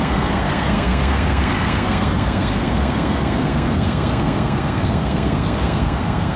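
Steady low outdoor background rumble, with a few faint, short bird chirps about three and a half to five and a half seconds in.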